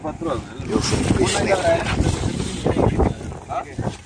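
People talking, with wind rumbling on the microphone.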